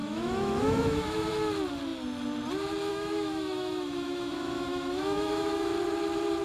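FPV drone's electric motors and propellers whining, the pitch dipping and rising with the throttle and jumping up sharply about two and a half seconds in. A rush of air noise comes with the rise about half a second in.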